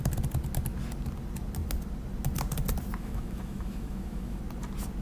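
Typing on a computer keyboard: a quick, uneven run of key clicks over the first three seconds, then a single click near the end.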